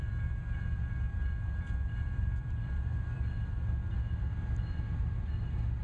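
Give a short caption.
Grade-crossing warning bell ringing over the rumble of a Union Pacific freight train led by GE diesel locomotives as it approaches and runs through the crossing.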